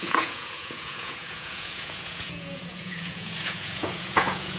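Squash, eggplant and okra sizzling in a hot pot while being stirred, with a few short scrapes and knocks of the spatula against the pot.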